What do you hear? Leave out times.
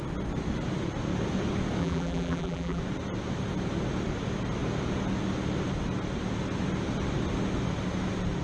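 A four-wheel-drive vehicle's engine running steadily under an even wash of low noise.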